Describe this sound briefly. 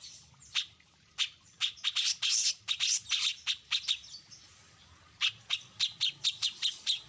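Layered songs of cage songbirds (cililin, cucak cungkok, kapas tembak and cucak jenggot): a busy run of sharp, high chip and whistle notes in quick succession.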